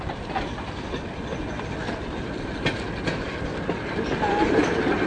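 A railroad section car (track motorcar) being pushed by hand along the rails: scattered metal clanks and knocks from its steel wheels and frame on the track, over a steady background hum.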